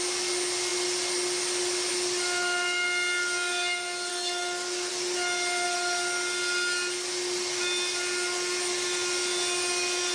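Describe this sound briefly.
Table-mounted router running steadily at high speed with a constant whine, its bearing-guided bit cutting the edge of a wooden cutting board. Stretches of higher cutting tone come and go as the board is fed past the bit.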